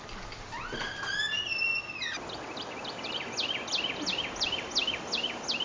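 A brief knock right at the start, then birds singing: a few rising whistled calls, followed by a run of repeated down-slurred whistled notes, about three a second.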